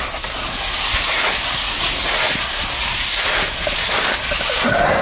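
Paper towel being rubbed across a concrete floor: a soft, irregular scrubbing hiss that swells and fades, with a light knock near the end.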